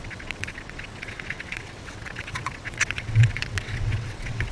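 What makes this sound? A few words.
crackling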